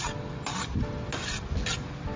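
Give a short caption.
Metal fork clinking and scraping against a metal tray of wet cat food, a string of sharp, irregular ticks, while kittens eat from the tray.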